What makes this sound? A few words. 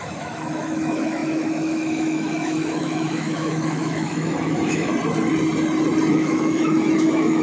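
bulldozer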